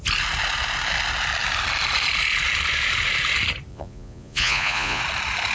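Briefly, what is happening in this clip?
Stainless steel Edamame fidget spinner spinning between the fingers, its bearing giving a steady faint whir.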